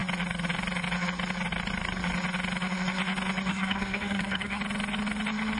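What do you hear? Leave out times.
Kawasaki ZX-12R's inline-four engine at speed, heard from on the bike, its pitch sliding up and down through the corners with a few sudden jumps at gear changes, over a constant rush of wind.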